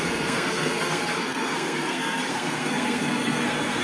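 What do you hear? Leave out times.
Electric sugarcane press at a juice stand running steadily, a constant even mechanical noise with no pauses.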